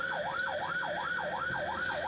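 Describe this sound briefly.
Ambulance siren on a rapid yelp.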